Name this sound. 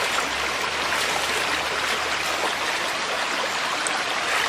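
stream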